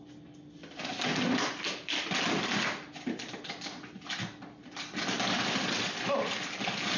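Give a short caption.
Rummaging through a refrigerator freezer: plastic packaging rustling and crinkling, with short knocks and clatter of frozen items.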